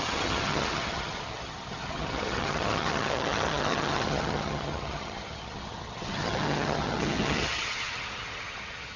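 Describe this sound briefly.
Small waves breaking and washing up a shingle beach.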